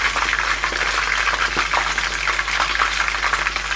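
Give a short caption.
Chicken thighs coated in flour and beaten egg shallow-frying in hot oil in a frying pan.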